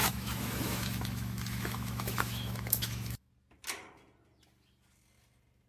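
Steady low hum with a few light clicks inside a car, cutting off abruptly a little past halfway. Then a single sharp click from the lock of a metal security screen door being worked, followed by near silence.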